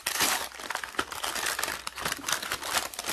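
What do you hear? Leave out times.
Plastic packaging and bubble wrap crinkling as they are handled and unwrapped.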